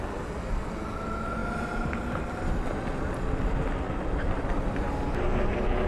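Wind buffeting the microphone and road noise while riding an electric bike, growing steadily louder as speed builds. Faint steady whines sit over the rumble.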